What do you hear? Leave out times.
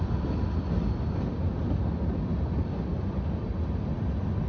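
Freight train cars rolling past close by, with a steady rumble of steel wheels on the rails.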